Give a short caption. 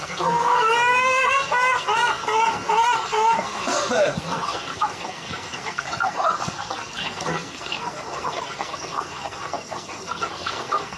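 A flock of chickens clucking.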